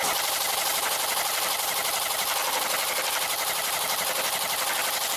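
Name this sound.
airsoft gun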